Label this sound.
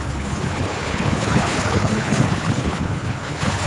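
ocean waves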